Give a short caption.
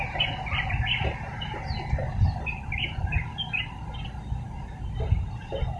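Small birds chirping in many short, scattered calls, over a steady low rumble.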